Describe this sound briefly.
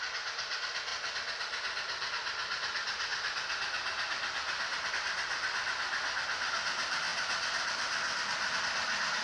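Steam locomotive approaching through a cutting, its running noise growing steadily louder the whole time as it comes closer.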